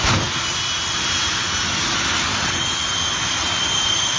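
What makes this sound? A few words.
jet engine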